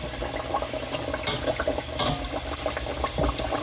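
Maandazi dough pieces deep-frying in hot oil in a stainless steel pot: steady bubbling and sizzling, peppered with small crackles and pops, a couple of them louder around a second and a half and two seconds in.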